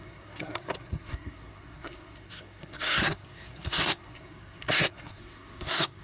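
Parts of a Vifa Oslo speaker's housing being handled and fitted together: a few light clicks, then four short scrapes about a second apart.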